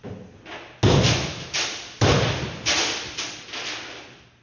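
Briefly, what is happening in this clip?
Demolition of a wooden loft frame: a series of loud thuds and bangs, about a dozen, with a few longer crashing stretches between them, echoing in a large empty room.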